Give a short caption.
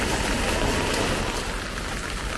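Rain ambience with traffic on wet roads.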